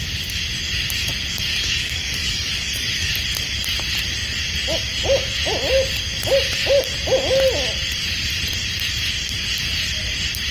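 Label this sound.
owl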